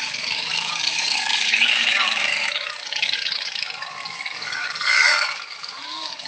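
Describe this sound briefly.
Outboard motors of small racing boats running and revving as the boats pull away, their pitch gliding up and down.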